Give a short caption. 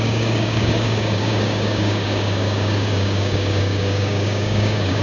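Honda CBR650R's inline-four engine running steadily.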